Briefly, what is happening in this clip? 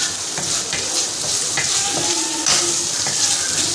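Diced chicken and chopped onion sizzling in hot fat in a non-stick wok while a wooden spatula stirs and scrapes them around the pan, with scattered clicks of the spatula against the pan.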